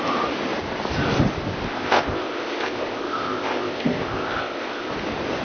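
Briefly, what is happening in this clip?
Steady rushing outdoor background noise, with faint rustles and light clicks of people walking through dry tussock grass.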